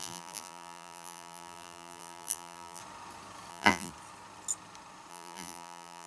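Small clicks and knocks of lithium-ion cells and a spot welder's electrode holder being handled on a workbench, with one louder knock a little past the middle.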